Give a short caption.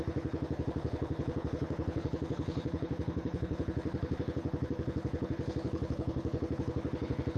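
Motorcycle engine idling steadily, a fast even pulse at an unchanging pitch.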